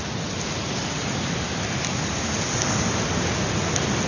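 Steady rushing noise of wind on the microphone mixed with the wash of ocean surf.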